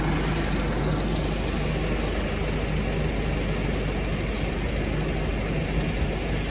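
Steady street background noise: an even hiss with a faint low hum underneath and no distinct events.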